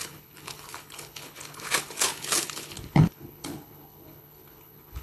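Plastic sauce bottles being handled, tipped and squeezed over a bowl: crackling, clicking plastic, with a louder knock about two and a half seconds in and two lighter knocks near the end.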